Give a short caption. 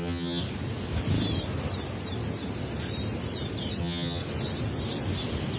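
Outdoor ambience: a steady high-pitched insect drone.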